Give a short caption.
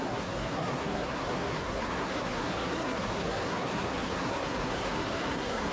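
Water of a rocky mountain brook rushing steadily over cascades and small waterfalls.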